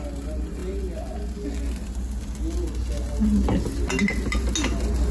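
Food sizzling quietly on an electric griddle as a chicken and pepper quesadilla cooks. Near the end come a few sharp clinks from a spoon and a glass salsa jar.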